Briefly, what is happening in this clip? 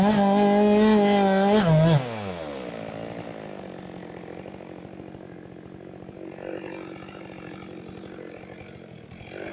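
Two-stroke chainsaw at full throttle cutting a felled tree, its pitch dipping again and again as the chain bites.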